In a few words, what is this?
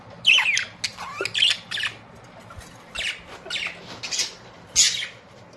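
budgerigar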